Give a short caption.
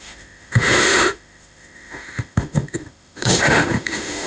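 Clear packing tape along the seam of a cardboard shipping box being cut and torn open, in irregular scraping, ripping bursts with short pauses between.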